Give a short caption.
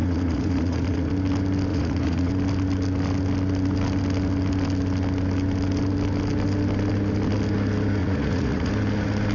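Engine of the vehicle carrying the camera, running steadily at a constant pitch as it drives along a snow-covered road.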